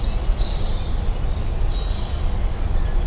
Rue des Agneaux, Orgerus, France - Bird singing - end of the day - third week of spring
France métropolitaine, France, 6 April 2022